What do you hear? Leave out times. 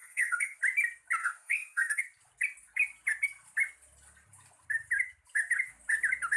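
Yellow-vented bulbul (trucukan) calling.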